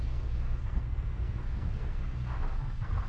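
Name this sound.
car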